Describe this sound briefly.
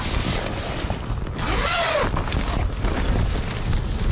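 Wind buffeting the microphone.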